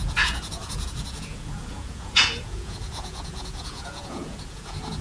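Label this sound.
marker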